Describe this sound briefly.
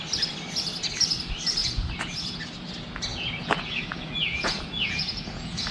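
Small birds chirping repeatedly in short, falling chirps over steady low outdoor background noise, with a few light taps.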